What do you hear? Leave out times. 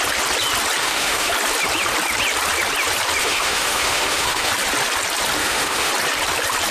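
Steady rush of flowing stream water.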